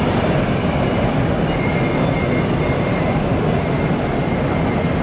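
Steady exhibition-hall hubbub with an N gauge model train running on a layout. A faint, steady high whine starts about one and a half seconds in.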